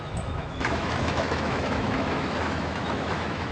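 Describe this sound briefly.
Long belt conveyor for carrying soil running, its rollers giving a steady clattering rumble.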